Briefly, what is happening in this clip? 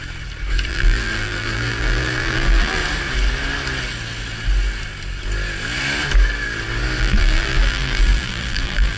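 Quad bike (ATV) engine heard from on board, revving up and falling back again and again as it is ridden round a woodland dirt track. Several sharp thumps stand out along the way.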